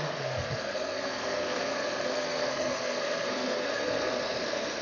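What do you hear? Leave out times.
Power sander with a dust-extraction vacuum hose, sanding a wall patch: a steady rushing noise throughout.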